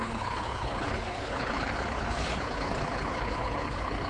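Scania P380 dump truck's diesel engine running steadily, with a short hiss of air about two and a half seconds in.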